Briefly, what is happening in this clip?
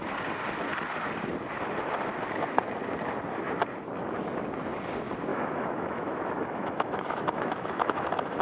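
Steady rush of wind over the microphone of a camera on a downhill skier in motion, mixed with the hiss of skis running on groomed snow, with a few sharp clicks along the way.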